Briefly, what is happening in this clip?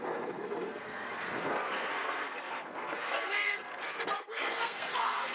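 Wind rushing over the microphone of a camera carried at speed, a loud, dense noise.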